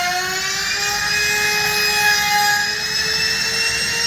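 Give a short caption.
Handheld trim router running with a steady high whine.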